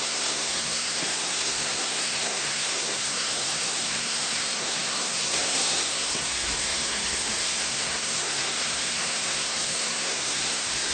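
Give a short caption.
Steady rushing of a tall waterfall plunging into a pool.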